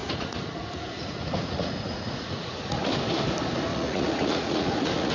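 Electric multiple unit train running into the station over a rising rumble. From about two and a half seconds in, its wheels clatter over the points and rail joints in a run of sharp clicks.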